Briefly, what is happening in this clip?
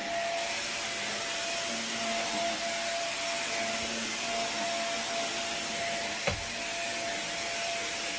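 Carpet steam-cleaning (hot water extraction) vacuum running steadily, with a steady whine over its rushing air.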